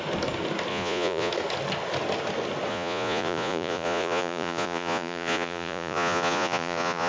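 OO gauge model train, a steam locomotive hauling coaches, running along the track with a steady rattle and rapid clicking of wheels over the rail joints, growing louder as it passes close by.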